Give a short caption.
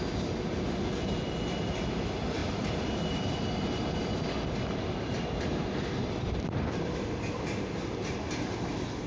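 Passenger coaches rolling past, their wheels clacking over the rail joints in a steady run of clicks over a rumble.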